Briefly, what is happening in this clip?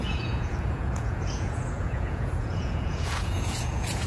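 A few footsteps crunching on dry leaf litter over a steady low rumble, with faint bird chirps.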